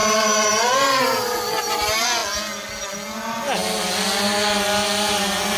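Quadcopter drone's propellers buzzing steadily, the pitch rising and falling briefly about half a second in as the motors change speed.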